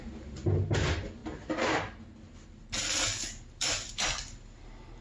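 Spoon working milk-soaked Frosted Flakes in a glass bowl, with the flakes crunching: several short crackling bursts, the last two sharp and about half a second apart.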